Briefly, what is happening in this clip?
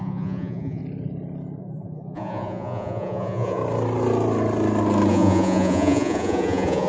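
Single-engine piston aerobatic plane flying past.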